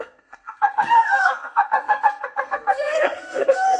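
A young woman's high-pitched shrieking, cackling laughter in quick rapid pulses, starting about a second in, with falling squeals near the end: her reaction to being splashed with water.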